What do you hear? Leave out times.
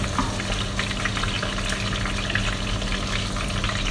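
Marinated goat meat pieces frying in hot oil in a frying pan: a steady sizzle and crackle with scattered sharp ticks as pieces are laid in and turned with metal tongs, over a steady low hum.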